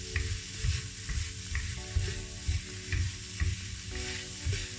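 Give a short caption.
Chicken, onion and freshly added grated carrot sizzling as they fry in a wok.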